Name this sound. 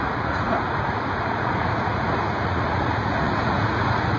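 shield strike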